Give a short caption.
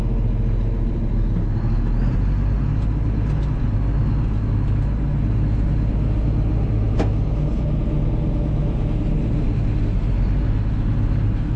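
Combine harvester running with a steady low rumble.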